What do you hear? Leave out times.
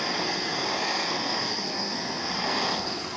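Gas torch flame burning on high with a steady, loud hiss, played on a metal egg to heat-colour it.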